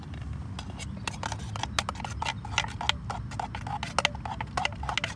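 A spoon clicking and scraping quickly and irregularly against the inside of a metal canteen cup as a thick carbonara sauce is stirred, the clicks growing busier after about a second and a half.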